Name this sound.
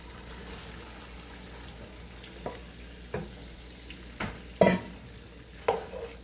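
stirring pan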